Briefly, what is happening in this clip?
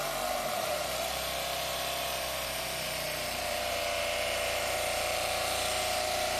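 C4 Corvette's V8 held at high, steady revs during a burnout, the rear tyres spinning on concrete.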